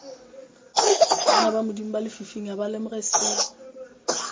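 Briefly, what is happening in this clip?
A person's voice in short pitched stretches, broken by three loud, harsh noisy bursts.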